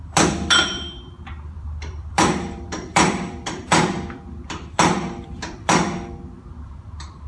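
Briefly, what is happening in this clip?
Soft-face hammer striking a socket used as a driver, tapping a new inner axle seal into the axle housing.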